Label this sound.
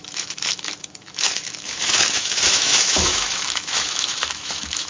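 plastic bag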